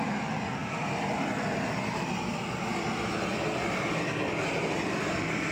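LPG gas torch burning with a steady rushing noise as it singes the hair off a pig carcass, fading out near the end.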